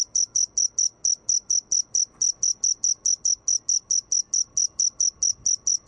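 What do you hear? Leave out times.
Male cricket singing close up, its forewings raised.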